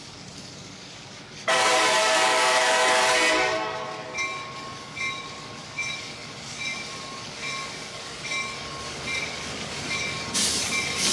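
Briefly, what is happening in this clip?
CSX diesel locomotive passing close by, sounding its horn in the grade-crossing pattern: two long blasts, a short one and a long one. Between the blasts a regularly ringing bell and the steady rumble and clatter of the locomotive and tank-car wheels over the rail joints.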